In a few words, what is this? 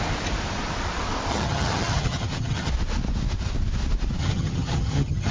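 train horn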